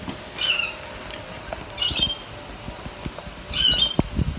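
A bird in the garden gives three short, high chirps about a second and a half apart. Near the end there are several low knocks as the camera is handled and tilted down.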